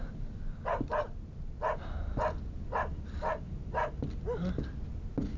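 A dog barking over and over in short barks, about two or three a second at times, some trailing into small yelps. A single sharp knock sounds near the end.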